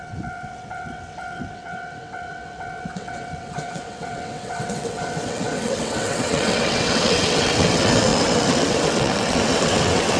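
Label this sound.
train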